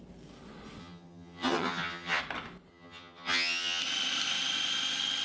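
A few plastic clicks and knocks as the lid goes onto a KitchenAid mini food processor. About three seconds in its motor starts with a quick rising whine, then runs at a steady high whine, grinding brown sugar and spices into a fine powder.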